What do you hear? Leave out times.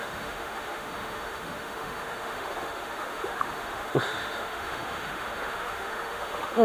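Steady rush of water in a concrete canal flowing over a low weir, with three short sounds that fall in pitch.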